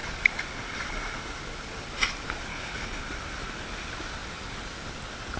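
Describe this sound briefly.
Sea water sloshing against a GoPro's waterproof housing held at the surface, heard muffled through the case over a faint steady hum, with a few short sharp clicks.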